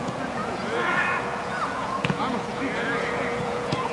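A football being kicked on a grass pitch: sharp thuds about three times, over the calls and chatter of players at a distance.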